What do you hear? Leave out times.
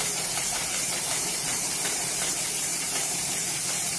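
Hightex automated rope sewing machine running steadily while bar-tacking a braided rope: a continuous machine noise with a hiss over it.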